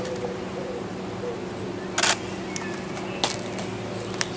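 Camera shutters clicking a few times, with a short rapid burst about two seconds in, over a steady low hum.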